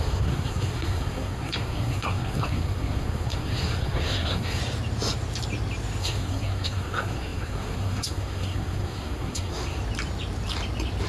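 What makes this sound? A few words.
bird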